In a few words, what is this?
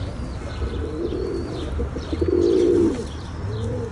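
pigeon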